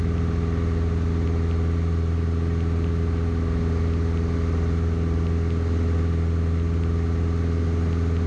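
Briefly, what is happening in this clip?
Single-engine propeller plane's piston engine and propeller at takeoff power, a steady deep drone heard inside the cockpit through the takeoff roll, liftoff and initial climb.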